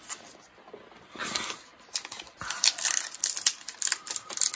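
Wrapper of a 2018 Topps Heritage baseball card pack being torn open and crinkled in the hands, a run of short crackles from about one and a half seconds in.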